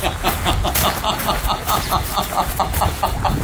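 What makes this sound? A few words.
puppy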